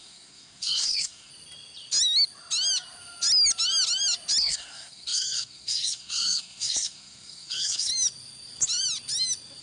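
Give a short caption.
Bird-lure recording of a brown-throated sunbird (kolibri kelapa) mixed with a little spiderhunter (sogon).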